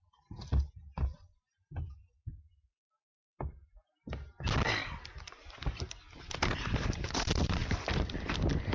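Several dull separate thuds, then from about four and a half seconds in loud, continuous rubbing, knocking and clicking as the webcam is picked up, covered and handled.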